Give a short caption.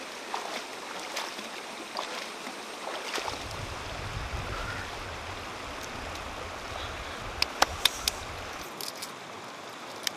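Shallow rocky stream running steadily.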